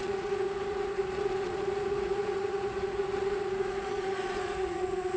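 A 250-size quadcopter's brushless motors and 5045 bull-nose propellers whining steadily in flight, heard close from a camera mounted on the quad. The pitch dips slightly near the end.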